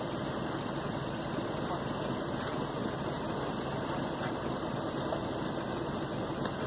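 Heavy truck diesel engine idling steadily, a dense even rumble with no revving or changes.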